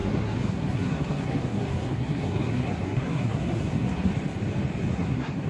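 Loud, steady mechanical rumble with a rattling clatter at a ferry's loading ramp, from the docked ferry's machinery and the steel walkway.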